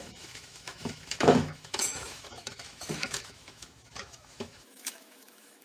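Hands handling a white plastic scooter top case and its wiring: scattered light clicks, knocks and rustles, the loudest a short scrape about one and a half seconds in.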